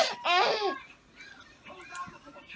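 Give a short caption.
A baby laughing in repeated high-pitched fits.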